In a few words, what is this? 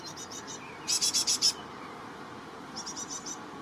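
tit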